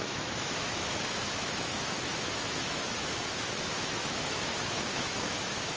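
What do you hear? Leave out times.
Hot oil sizzling steadily as rice-flour and potato patties shallow-fry in a cast-iron pan.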